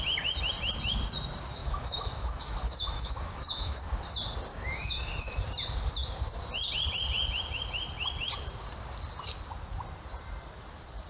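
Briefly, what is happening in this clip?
Small songbirds singing: fast repeated high trills and chirps, over a steady low rumble.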